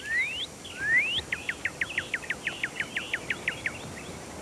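A songbird singing: two rising slurred whistles, then a fast run of short falling notes, about six a second.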